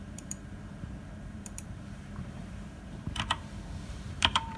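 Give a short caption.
Computer keyboard typing and mouse clicks: scattered, uneven keystrokes.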